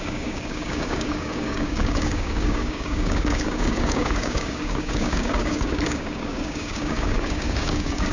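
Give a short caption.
Transition mountain bike descending rough dirt singletrack at speed: tyres rumbling over dirt and roots, with frequent knocks and rattles from the chain and frame over bumps. Wind buffets the action camera's microphone with a steady low rumble.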